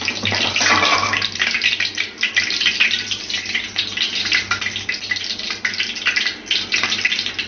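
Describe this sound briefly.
Mustard seeds spluttering in hot oil in a metal pan.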